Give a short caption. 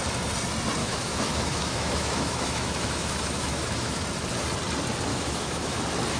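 Tractor-mounted Standard TSC-513 combine harvester with a maize cutter, running while it cuts and threshes standing maize: a loud, steady, dense machine noise.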